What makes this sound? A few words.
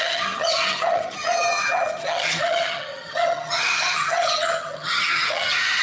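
dog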